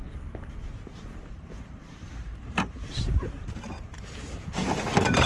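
Items in a curbside trash pile being handled: a knock about two and a half seconds in, then a louder clatter of wood and plastic pieces being shifted near the end, over a low rumble.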